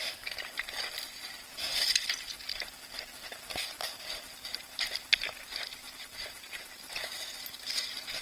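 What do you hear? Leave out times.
Footsteps crunching and sliding on loose scree while running downhill, stones clicking and clinking against each other in irregular bursts that come in louder clusters.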